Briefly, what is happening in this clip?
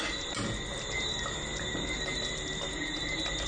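A metal spoon stirring chicken curry in a pot.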